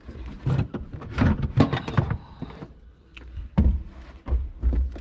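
Irregular knocks and clunks of hand tools and parts being picked up, handled and set down, with a few heavier thumps in the second half.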